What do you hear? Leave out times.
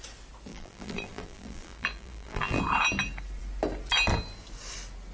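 Metal die parts of a manual soap stamping machine clinking and knocking against each other and the metal-topped bench as they are handled: a series of separate light clinks.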